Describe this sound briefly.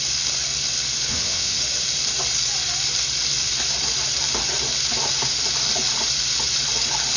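Butter melting and sizzling in a hot frying pan, a steady hiss, with a few sharp knocks.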